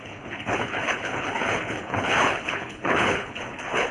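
A plastic carry bag being handled, rustling and crinkling in uneven bursts, loudest a little after two seconds in and again around three seconds in.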